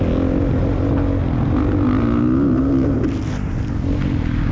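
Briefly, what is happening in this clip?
Motocross dirt bike engine, heard close up from on board, revving up and down in repeated surges as the rider throttles on and off around the track.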